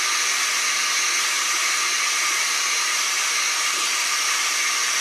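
Hair dryer blowing hot air onto the opened iPhone 5S to soften the adhesive that holds the battery in. A steady hiss that is switched off near the end.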